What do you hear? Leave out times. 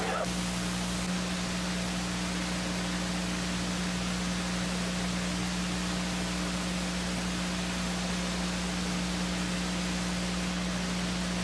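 Steady low electrical hum with hiss, as from an old broadcast or tape recording.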